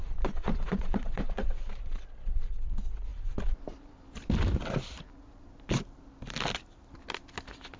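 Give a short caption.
Crackling, rustling and knocking as kitchen scraps and newspaper are tipped from a foam box into a wooden compost bin.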